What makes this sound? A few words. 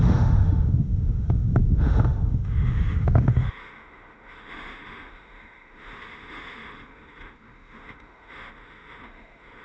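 snowmobile engine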